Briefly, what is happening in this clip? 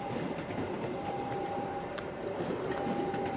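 Passenger train of stainless-steel coaches passing close over a level crossing, its wheels running and clattering on the rails. Over it.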